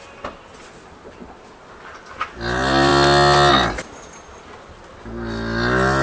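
Brahman-type cattle in a pen: two long moos, each lasting about one and a half seconds, the second starting a little over a second after the first ends.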